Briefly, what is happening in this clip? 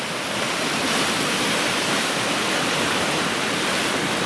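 Sea surf breaking against rocks.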